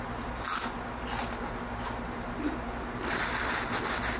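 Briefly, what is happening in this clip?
Tortilla chip crunching close to the microphone as it is bitten and chewed.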